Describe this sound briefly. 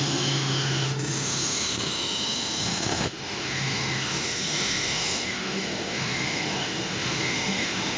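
Motor-driven grinding wheels grinding carbon-steel kukri blades: a continuous, loud abrasive grinding over a steady motor hum. The sound changes character a few times.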